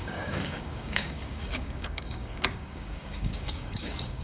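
Light metallic jingling and clicking in short, separate bursts, with a cluster of jingles near the end.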